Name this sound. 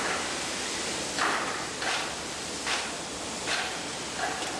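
knocking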